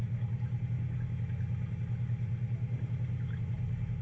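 An engine idling steadily with a low, even throb that pulses several times a second.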